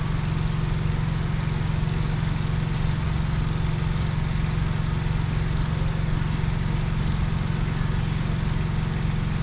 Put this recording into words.
Village entrance, Nearby train tracks, After the train passes, Pumps, School children's voice, Bird cry